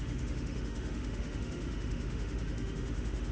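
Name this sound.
boat engine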